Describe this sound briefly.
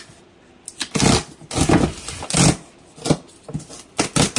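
Cardboard shipping box being torn open by hand.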